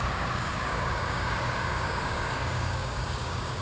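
Steady hum of road traffic, an even rushing sound with a low rumble underneath.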